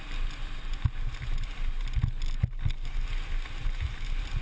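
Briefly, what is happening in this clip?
Wind rushing and buffeting over a helmet-mounted GoPro as a BMX bike races along a dirt track, with tyre noise and frequent sharp knocks from bumps and the bike rattling.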